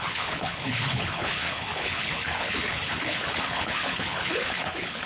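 Plastic scraper mashing raw tilapia flesh against a plastic tray: steady scraping with irregular light clicks and taps.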